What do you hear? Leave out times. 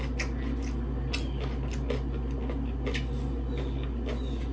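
Close-up chewing and mouth sounds while eating: many small wet clicks and smacks scattered through, over a steady low background hum.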